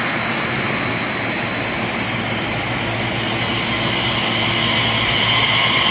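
Electric commuter train at the platform: a steady hum and rumble that slowly grows louder.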